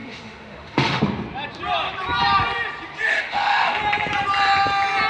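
A single sharp bang about half a second in, followed by loud shouting voices with long held calls.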